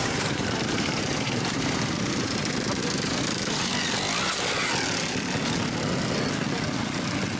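Trial motorcycle engines running steadily, revved as riders hop the bikes up onto a rock step.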